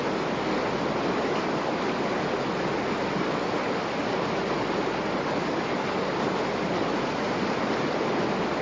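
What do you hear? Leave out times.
A steady, even rushing noise that does not change or break.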